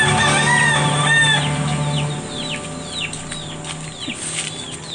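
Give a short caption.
Chickens.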